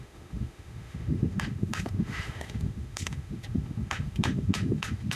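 Wood campfire crackling: a run of sharp pops and snaps, coming quicker in the second half, over a low rustling.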